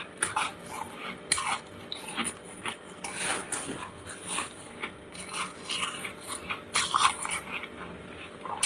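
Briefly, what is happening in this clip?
Freezer frost crunching as it is bitten and chewed: a run of irregular crisp crunches.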